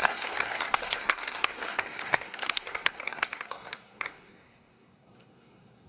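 Audience applauding: many hands clapping, dying away about four seconds in.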